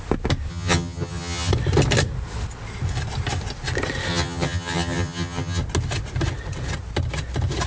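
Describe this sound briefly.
Irregular metallic clicks and clinks of a socket driver working the bolts of the gear lever housing, over low rubbing and handling noise.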